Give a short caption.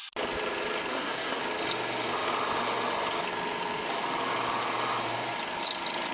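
Power tools cutting a metal plate. First comes a steady, high saw whine.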